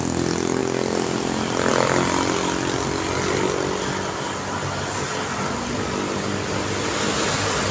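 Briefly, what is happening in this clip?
Road traffic at night: motorbikes and cars passing by on a city street in a steady wash of engine and tyre noise.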